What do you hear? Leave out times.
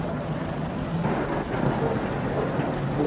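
Car engine running steadily.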